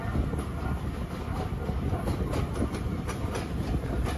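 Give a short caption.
Heritage railway carriage running along the track, heard from an open window.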